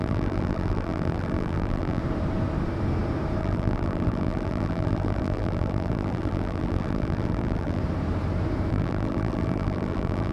Dovozna cesta, Maribor, Slovenia - corners for one minute
one minute for this corner: Dovozna cesta
20 August 2012, 19:05